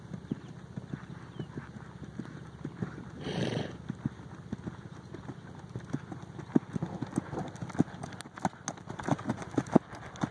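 Hoofbeats of a heavy draft horse cantering under a rider on dry dirt, growing louder and sharper in the second half as the horse comes near.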